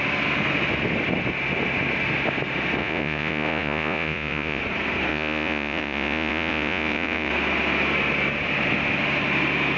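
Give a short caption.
John Deere 4520 tractor's six-cylinder turbocharged diesel engine running steadily.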